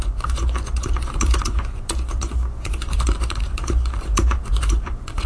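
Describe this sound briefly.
Continuous fast typing on a YC96 mechanical keyboard fitted with Cherry MX Silent Black linear switches lubed with Krytox GPL 105. The keystrokes come as a dense, steady stream of soft clicks over a steady low hum.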